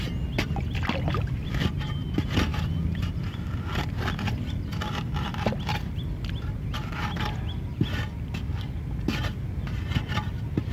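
Spade blade scraping and chopping into wet mud at the rim of a freshly dug hole: a run of short, faint scrapes and soft knocks.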